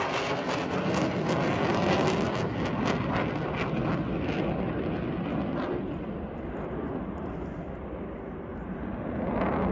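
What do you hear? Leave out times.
Two jet fighters flying overhead in formation: a continuous jet engine roar.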